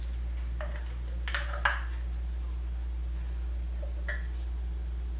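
A few light clinks and taps from a spice container and a cooking pot being handled, over a steady low hum.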